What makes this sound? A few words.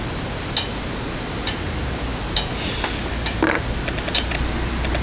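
grandfather clock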